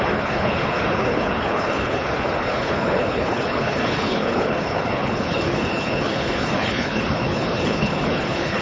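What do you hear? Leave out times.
Airbus A380 jet engines running loud and steady as the airliner rolls along the runway, with a thin high whine held over the dense engine noise.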